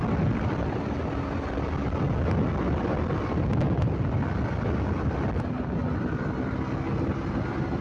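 Yamaha motorcycle cruising in sixth gear at about 100 km/h: a loud, steady mix of wind rushing over the microphone and engine drone. It cuts off abruptly to silence near the end.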